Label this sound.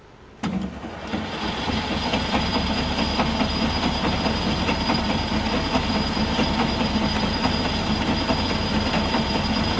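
lathe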